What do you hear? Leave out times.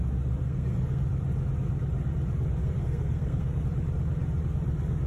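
Propeller plane's engine running steadily, heard from inside the cabin while the plane taxis.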